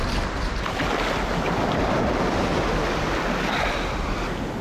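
Small ocean waves washing up and rushing back over the sand at the water's edge, with wind on the microphone.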